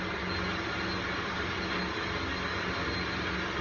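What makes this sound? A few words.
drill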